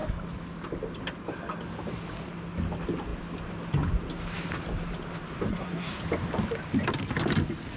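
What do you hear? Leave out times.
Steady low hum of an electric bow-mount trolling motor on a small boat, with scattered knocks and clicks of rod and gear being handled.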